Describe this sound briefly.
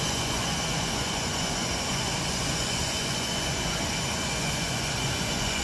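Blue Angels F/A-18 Hornet jet engines running steadily: a loud, even rush with a high-pitched turbine whine on top.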